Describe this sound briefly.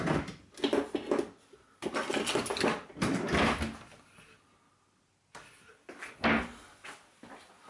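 Handling noise.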